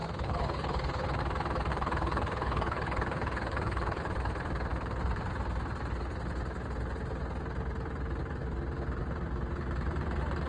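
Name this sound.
engine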